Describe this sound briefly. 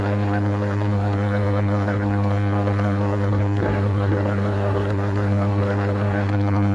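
Honda CBR 125R's single-cylinder four-stroke engine running at a steady cruising speed, its note holding one pitch throughout, with wind noise on the bike-mounted microphone.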